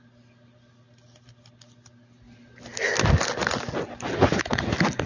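Yu-Gi-Oh booster pack's foil wrapper crinkling and tearing as it is handled and opened. A few faint ticks come first, and the loud, dense crinkling starts about halfway through.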